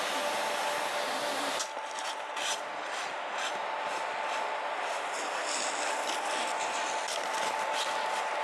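Skis scraping over packed snow on a mogul run, a rough rasping hiss with short sharp scrapes at the turns, over a faint steady hum. The sound changes abruptly about two seconds in.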